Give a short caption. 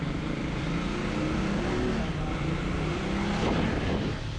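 Road traffic heard from a bicycle.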